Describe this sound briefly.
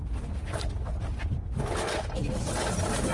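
Microfiber towel wiping polish residue off the freshly buffed painted bedside of a Chevrolet C10 pickup, heard as faint, irregular rubbing swishes.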